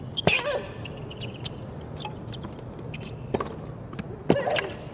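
Tennis rally on a hard court: the ball is struck by rackets and bounces, sharp pops a second or so apart. The loudest pops come about half a second in and near the end, over a hushed crowd.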